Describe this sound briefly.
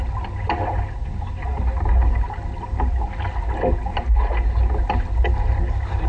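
Wind rumbling on the microphone and water noise of a small racing sailboat under way.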